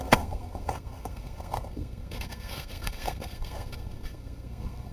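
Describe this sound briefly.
Scattered clicks, knocks and scrapes of handling over a steady low rumble.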